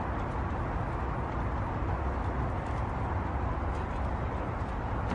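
Steady outdoor background noise, heaviest in the low range and unchanging, with a few faint light ticks.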